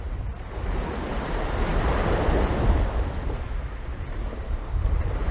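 Ocean waves and wind: a steady rushing noise that starts suddenly and swells about two to three seconds in.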